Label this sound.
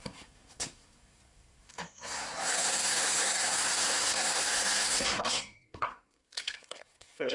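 trailer jack motor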